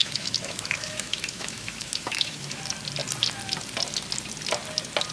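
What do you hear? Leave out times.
Batter-coated cá linh (small mud carp) frying in hot oil, a steady sizzle with dense, constant crackling pops.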